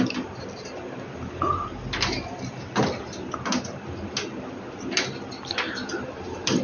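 Alexandrine parakeet climbing around its wire cage, its beak and claws giving faint, irregular clicks and taps on the metal bars. A brief faint squeak about one and a half seconds in.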